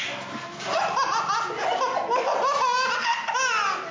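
A baby laughing, a run of high-pitched laughs one after another from about a second in.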